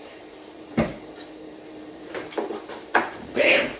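Scattered light knocks and clunks of someone handling the riding lawn mower and moving onto its seat, with one sharp knock about a second in; quiet between them.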